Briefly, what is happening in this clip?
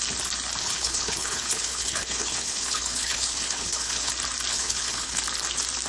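Chopped onions frying in oil in a nonstick pan: a steady sizzle with a few sharper pops scattered through it.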